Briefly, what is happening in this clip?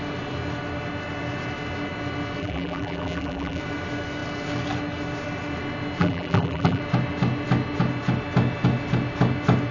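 Chef's knife cutting a head of cabbage on a wooden cutting board.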